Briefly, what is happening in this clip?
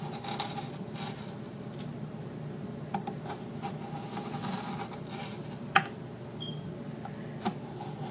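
Kitchen knife slicing thin cuts into a large raw potato: faint crisp cuts and clicks at irregular intervals over a steady low hum.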